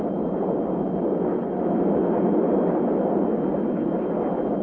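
Jet noise from a pair of A-10 Thunderbolt II attack aircraft passing overhead, their twin General Electric TF34 turbofan engines giving a loud, steady rushing noise with a faint, thin, steady high tone above it.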